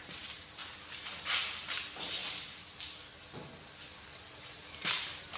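Steady high-pitched drone of insects. A few short knocks of hand tools at the engine cut across it, the last two close together near the end.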